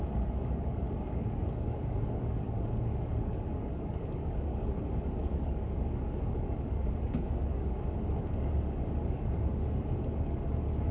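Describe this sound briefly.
Scania Omnilink bus cruising at highway speed, heard from inside the driver's cab: a steady low drone of the moving bus that stays even throughout.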